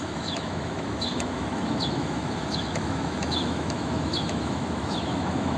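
Steady outdoor background noise, with a short high chirp repeating roughly every second.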